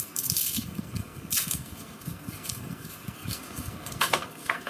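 Cable handling: a USB cable being uncoiled and pulled across a desk, with irregular rustles, brief swishes and small knocks.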